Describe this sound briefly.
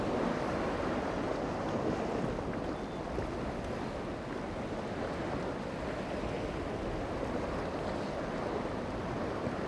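Steady rush of wind buffeting the microphone over choppy surf, with no clear engine note.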